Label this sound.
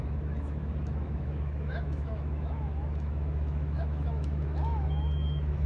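golf swing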